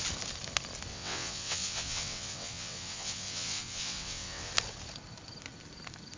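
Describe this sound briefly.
A handheld bundle of dry grass tinder rustling and crackling densely as it catches flame.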